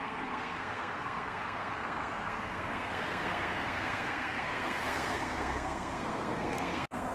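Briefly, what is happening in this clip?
Steady road traffic noise.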